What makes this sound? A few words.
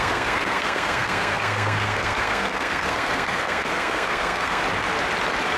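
audience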